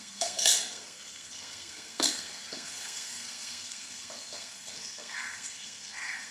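Ground onion-tomato masala paste sizzling in hot mustard oil in a nonstick frying pan while a wooden spatula stirs and spreads it. The spatula knocks against the pan a few times in the first couple of seconds.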